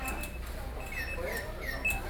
Taoyuan Station, Taiwan - Soundwalk
After getting off from the platform go through the underpass railway station, Sony PCM D50 + Soundman OKM II